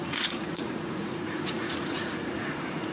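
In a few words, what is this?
weed pulling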